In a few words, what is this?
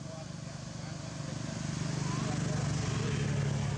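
vehicle engine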